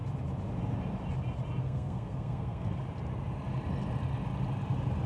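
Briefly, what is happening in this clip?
Steady low drone of a vehicle's engine and road noise, heard from inside the cabin while driving slowly in city traffic.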